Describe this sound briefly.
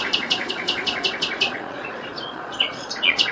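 Songbird singing.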